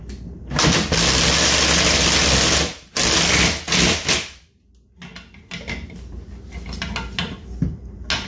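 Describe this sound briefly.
Milwaukee M18 cordless impact tool driving lag bolts through a TV wall mount into pre-drilled holes in a wall stud.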